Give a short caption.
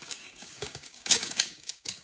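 Box cutter slitting the packing tape along the seams of a cardboard shipping case, with short scraping and tearing strokes of blade on tape and cardboard.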